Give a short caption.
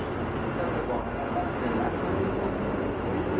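Interior ride noise of a Volvo B9 SALF articulated city bus under way, with its diesel engine running and road rumble, heard from inside the passenger cabin.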